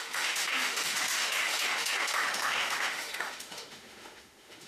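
Audience applauding, the clapping dying away after about three and a half seconds.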